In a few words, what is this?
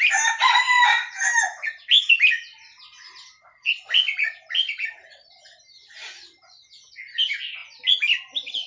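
bulbul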